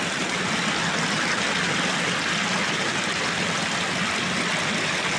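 Steady rush of flowing water, an even noise with no breaks.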